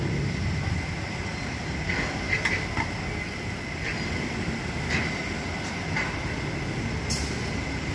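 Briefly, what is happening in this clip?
Road traffic on a busy multi-lane road: a steady low rumble of engines and tyres, with a thin high tone running through it and a few sharp clicks.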